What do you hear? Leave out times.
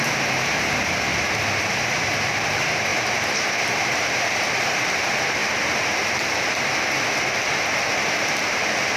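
Heavy rain falling steadily on a paved road and trees, an even, unbroken rush of rain.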